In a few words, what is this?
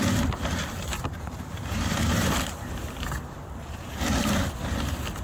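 handling noise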